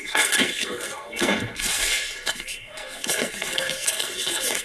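Foil trading-card pack wrapper being torn open and crinkled by hand: a string of sharp crackles with a brief rustle in between.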